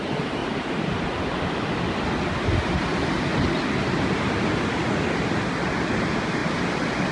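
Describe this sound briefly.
Ocean surf breaking on a beach, heard as a steady, even rushing noise.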